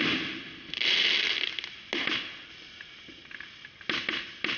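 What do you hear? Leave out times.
Fireworks firing from a 60-tube mortar rack.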